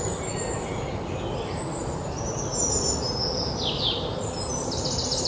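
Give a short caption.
Songbirds singing.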